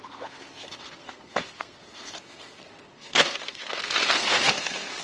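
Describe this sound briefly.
Crinkling and rustling as an accordion-folding closed-cell foam sleeping pad is handled and laid out on a plastic groundsheet over dry leaves.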